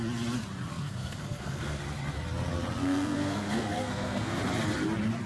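Motocross bikes racing on a dirt track, engines revving with pitch rising and falling as riders accelerate and shift.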